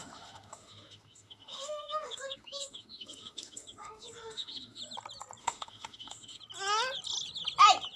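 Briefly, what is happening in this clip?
Baby chicks peeping: a steady run of short, high cheeps.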